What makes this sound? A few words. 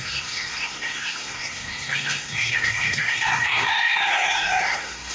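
rooster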